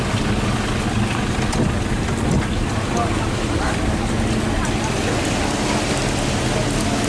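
Rain falling on a car's roof and windshield, heard from inside the cabin over the steady low hum of the idling or slow-moving car.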